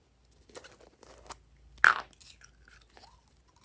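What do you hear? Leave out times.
Green slime being squeezed out of its squeeze bottle and pressed between the fingers: irregular sticky crackles, clicks and squelches in clusters.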